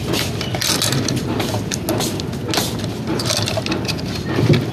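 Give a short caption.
Irregular small clicks and taps of plastic wire-harness connectors being handled and pushed into the sockets of a note-counting machine's circuit board.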